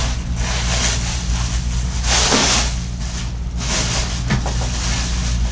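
A single sharp bang about two and a half seconds in, with a fainter knock a couple of seconds later, over a steady low hum.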